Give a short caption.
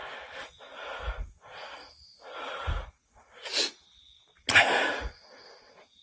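A person breathing hard and fast close to a phone microphone, a rapid run of short hissy breaths, with a few dull bumps of the phone being handled.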